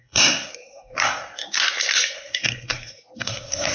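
A series of irregular sharp clicks and taps from a small hand-held object being handled, the loudest about a third of a second in and a quick cluster around the middle.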